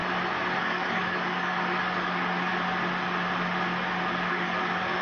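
Countertop blender motor running steadily at full speed, blending strawberries with lemon juice and sugar: a constant whir with a steady low hum.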